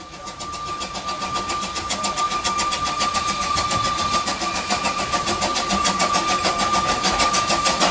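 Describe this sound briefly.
Narrow-gauge saddle-tank steam locomotive working a train.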